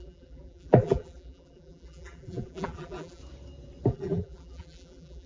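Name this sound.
knife on cutting board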